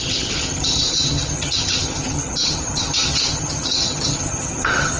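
Salt being sprinkled by hand over raw whole chickens: a run of about ten short, faint, irregular rustles, then a single sharp tap near the end.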